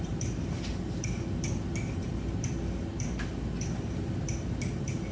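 Pen tip of an interactive whiteboard tapping and sliding on the board's surface while a sentence is written by hand: faint, irregular clicks, about two a second.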